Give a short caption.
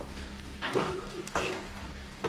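Kotthu roti being chopped and mixed with a pair of metal blades on a hot flat iron griddle: rapid clattering metal-on-metal strikes over the sizzle of frying food.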